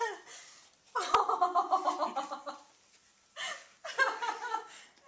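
People laughing in several bursts, the longest lasting well over a second.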